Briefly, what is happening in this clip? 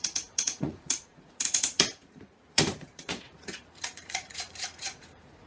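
Hand rivet gun setting pop rivets through a road-case latch: repeated squeezes of the handles make clusters of metallic clicks and short ratchet-like rasps. Several single sharp clicks stand out.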